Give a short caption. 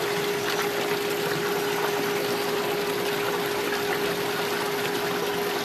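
Shallow stream trickling and splashing over rocks, a steady water noise, with a steady hum under it.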